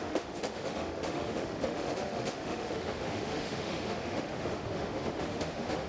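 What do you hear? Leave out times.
Steady, loud mechanical rattling and clattering with rapid clicks running through it, like a rail car running over track.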